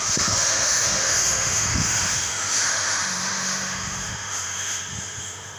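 A motor vehicle's engine running steadily as it passes, swelling over the first few seconds and then easing off. There are a couple of sharp knocks about half a second and two seconds in.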